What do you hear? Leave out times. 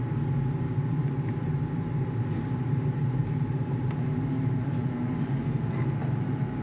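A steady, loud machine hum with a thin constant whine over it, with a few faint clinks of a metal ladle against the steel pot as the curry is stirred.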